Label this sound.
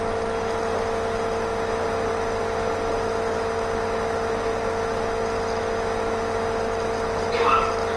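mains hum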